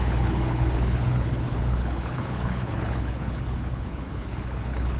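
Low steady hum of a vehicle engine, slowly fading, over a faint outdoor background hiss.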